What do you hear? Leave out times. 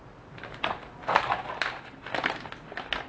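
Kitchen handling noises during food preparation.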